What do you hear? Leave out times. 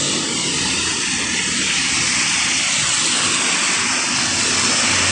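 Road traffic passing close by, buses, cars and motorcycles, with engine drone swelling and fading as each vehicle goes past.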